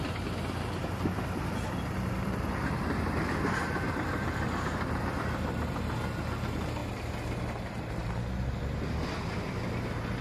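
Heavy diesel engines of an excavator and a Kamaz dump truck running steadily together. The low engine note grows heavier for a couple of seconds about six and a half seconds in.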